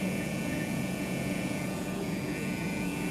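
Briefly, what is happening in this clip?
Catalytic-converter alligator shear running with a steady machine hum while a converter's metal casing is cut open.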